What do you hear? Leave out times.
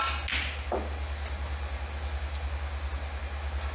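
Snooker cue tip striking the cue ball.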